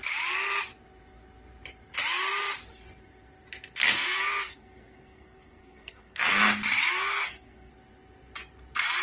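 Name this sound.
electric screwdriver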